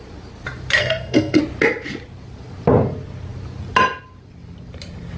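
Metal measuring spoon scooping salt from a glass jar: a run of sharp clinks and knocks, the last a half, about three and a half seconds in, ringing briefly.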